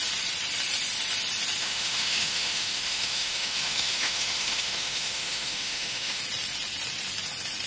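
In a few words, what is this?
sizzler plate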